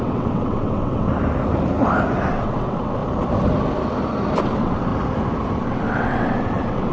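Motorcycle riding at a steady speed: a steady rush of engine and wind noise on the microphone, with one sharp click about four and a half seconds in.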